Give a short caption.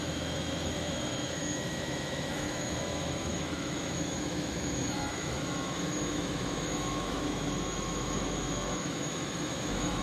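DN Solutions PUMA 2600SY II lathe drilling 316 stainless steel with a Kennametal SGL drill on its live tooling: a steady whir and hiss of spindle and flood coolant, with a high steady whine. The machinist takes the sound as a sign that the drill is still cutting well.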